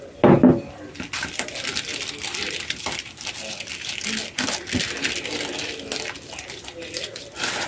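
A mixing bowl set down on the table with two loud knocks, then a spatula scraping and spreading thick batter in a foil-lined loaf pan, the foil crinkling under it.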